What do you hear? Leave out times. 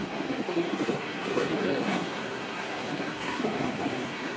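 Covered hopper cars of a freight train rolling slowly past, with a steady wheel-on-rail rumble and the clatter of wheels over rail joints.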